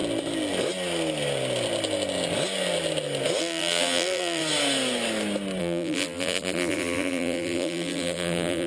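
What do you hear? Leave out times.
ATV engine heard from on board the quad while it is ridden across sand.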